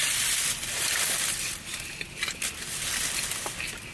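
Egg tart being bitten and chewed: crunching of flaky pastry for the first second and a half, then quieter chewing with small clicks.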